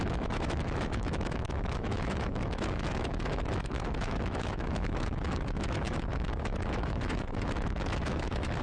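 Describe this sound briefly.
Loud, steady wind noise on the microphone on the deck of a ship under way, with the vessel's engine and water rush underneath.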